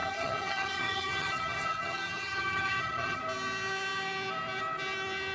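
A fire engine's siren sounding steadily as the truck pulls away.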